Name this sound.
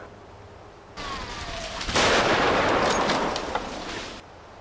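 gunshot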